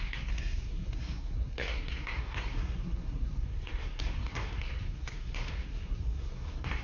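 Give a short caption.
Irregular light taps and clicks of a cat's paws and the ribbon wand toy striking a smooth hard floor as the cat swats at it.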